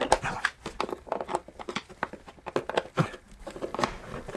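Irregular small clicks, scrapes and crinkles of a pick tool and gloved hands working at the plastic airbox of a dirt bike.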